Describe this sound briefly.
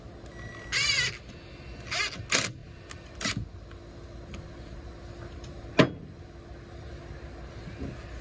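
Cordless drill whirring into pressure-treated wood in about five short bursts, one of them rising and falling in pitch.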